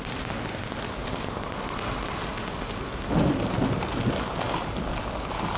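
Dense crackling patter with many fine clicks, joined about three seconds in by a low rumble that swells up and surges in waves.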